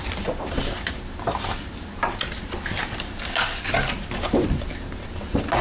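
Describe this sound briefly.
Sheets of drawing paper being handled and swapped, rustling with many short crackles and taps.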